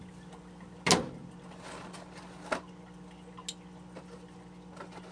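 Light knocks and clicks of hamster toys being set into a glass tank: one sharp knock about a second in, then softer clicks near three and four seconds, over a faint steady hum.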